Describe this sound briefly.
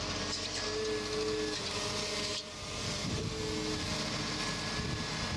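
Excavator's engine and hydraulics running under load while its hydraulic rotating brush sweeps loose soil.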